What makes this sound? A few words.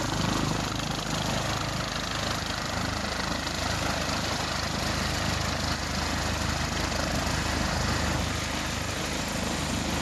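helicopter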